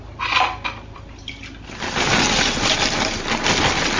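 Frosted corn flakes poured from a plastic bag into a plastic bowl of milk: a dense, steady rustle of dry flakes that starts about halfway in, after a few brief handling sounds.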